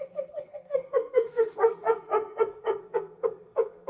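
A person laughing in a long, even run of short pitched 'ha' pulses, about four to five a second, that stops about four seconds in.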